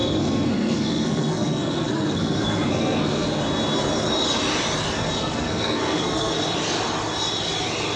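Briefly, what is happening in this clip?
Jet engines of four F-16 fighters flying in close formation, a loud continuous roar as they pass overhead.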